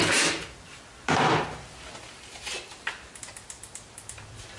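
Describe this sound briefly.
Power tools cutting and fastening wood.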